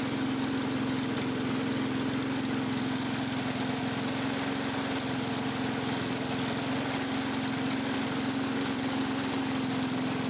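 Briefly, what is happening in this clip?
Briggs & Stratton 163 cc lawn mower engine running from a cold start.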